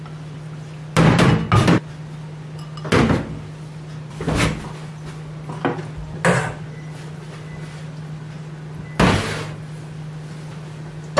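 A serving spoon knocking against a steel pot and ceramic bowls set down on a stainless-steel counter while rice is dished up: about nine sharp clunks, the loudest a quick run of three around one and a half seconds in. A steady low hum runs beneath.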